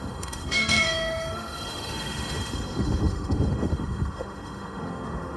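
A bell struck once about half a second in, its clear tone ringing out and fading over about a second and a half, over a steady rumble of wind on the microphone.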